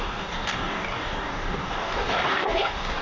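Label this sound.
water splashing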